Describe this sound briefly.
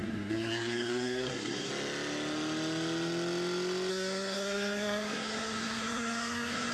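Loud exhaust of a Toyota Corolla KE35 heard from inside the cabin on the move.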